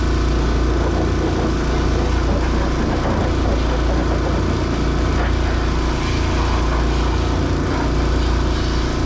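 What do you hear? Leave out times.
An engine running steadily at constant speed, with no revving.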